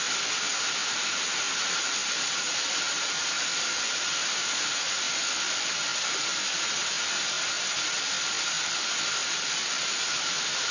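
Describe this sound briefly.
Very heavy rain pouring down with floodwater running over the ground: a loud, steady, even hiss that does not let up.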